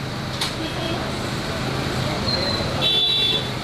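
Busy street-market ambience: a steady background of voices and traffic noise, with a short high-pitched toot about three seconds in.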